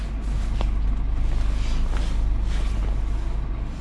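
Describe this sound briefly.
Scania R truck's diesel engine running steadily, heard from inside the cab.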